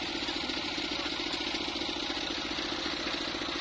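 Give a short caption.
Engine of a homemade circular-saw bench running steadily, driving the large saw blade.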